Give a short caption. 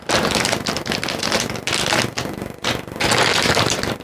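Clear plastic packaging bags rustling and crinkling in irregular bursts as hands sort through small plastic action-camera mounts, with scattered light clicks of the parts.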